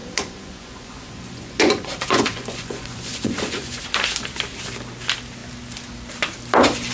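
Small flush cutters snipping at polyurethane tubing on a brass barbed fitting, with handling sounds: a series of short, sharp clicks and crackles at uneven intervals, the loudest a sharp knock near the end.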